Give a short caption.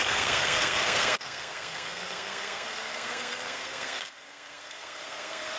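A 3D-printed micro Pelton turbine started on a hose-fed water jet.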